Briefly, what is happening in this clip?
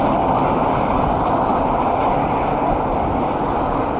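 Steady wind rush and bicycle tyre noise on asphalt while riding at speed.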